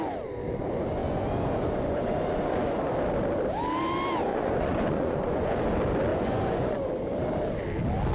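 Small multirotor drone's electric motors whining, the pitch swooping up and down as the throttle is punched, most sharply at the start and about three and a half seconds in, over heavy wind rush on the drone's own camera microphone.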